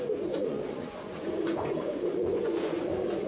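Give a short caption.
Many domestic pigeons cooing at once in a dense, continuous low chorus, with a few short sharp noises scattered through it.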